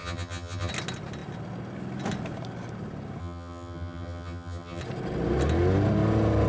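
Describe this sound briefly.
Pontoon boat's outboard motor running low.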